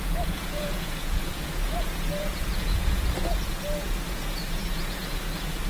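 Common cuckoo calling its falling two-note "cuck-oo" three times, about every one and a half seconds, over a steady low rumble and hiss. Small birds chirp faintly in the background.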